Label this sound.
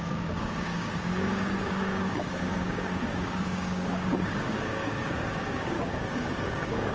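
outboard motor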